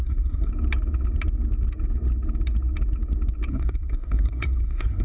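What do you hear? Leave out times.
Steady low rumble and rattle from a camera mounted on a fixed-gear bicycle as it rolls over stone-mosaic pavement, with many sharp clicks and knocks from the bumps.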